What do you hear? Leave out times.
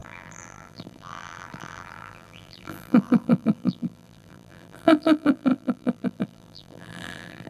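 A woman laughing in two short bursts of quick 'ha-ha-ha' pulses.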